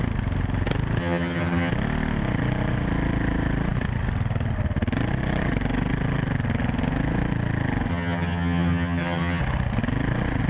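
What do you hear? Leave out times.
Dirt bike engine running under way on a trail, its pitch rising and falling again and again as the throttle opens and closes.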